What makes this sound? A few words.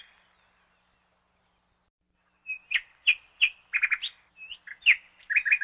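bird chirps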